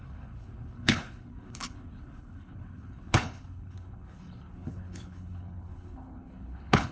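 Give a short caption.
A large camp knife, the Dark Timber Devil's Horn, chopping into wood.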